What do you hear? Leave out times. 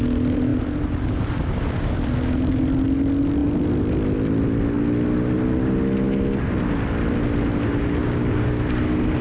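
Husqvarna SM 610 supermoto's single-cylinder four-stroke engine under way. The revs climb steadily several times over and drop sharply between climbs as it accelerates and shifts.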